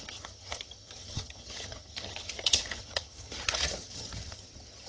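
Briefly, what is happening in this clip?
Irregular rustling and crinkling close to the microphone, with scattered sharp clicks and crackles: handling noise, something being moved about and rubbed right at the mic.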